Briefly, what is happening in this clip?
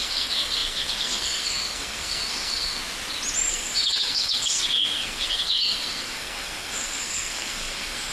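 Small birds chirping and twittering, with many short high calls, often several at once, coming irregularly over a faint steady hiss.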